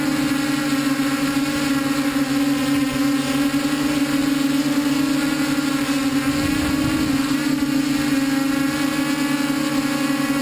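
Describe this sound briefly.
Multirotor drone's electric motors and propellers in flight, heard from its onboard camera.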